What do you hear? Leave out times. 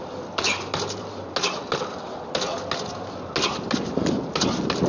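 Fists punching a hanging heavy bag.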